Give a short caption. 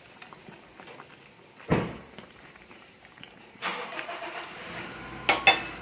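Metal spatula knocking and scraping against an aluminium cooking pot while stirring a simmering soup.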